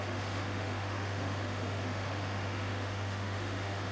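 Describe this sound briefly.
Fire truck engine running steadily with a low hum.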